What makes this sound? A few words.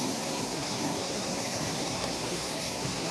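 waterfall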